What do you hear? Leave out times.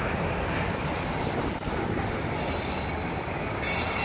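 Freight train of covered hopper cars rolling past with a steady rumble of wheels on rail.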